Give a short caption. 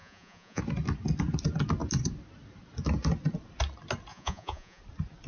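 Typing on a computer keyboard.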